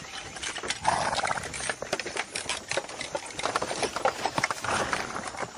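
Horse grazing, tearing up grass and chewing it: a dense run of crisp crunching clicks, louder around a second in and again near the end.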